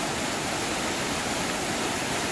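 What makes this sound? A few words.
river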